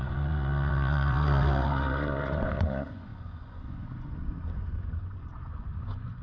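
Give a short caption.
Side-by-side UTV engine revving.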